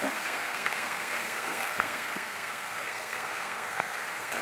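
Sliced onions and green chillies sizzling steadily as they fry in hot oil in a metal kadai. A metal spatula stirs them, giving a few clicks and scrapes against the pan.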